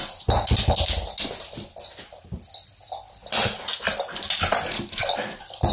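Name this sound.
dog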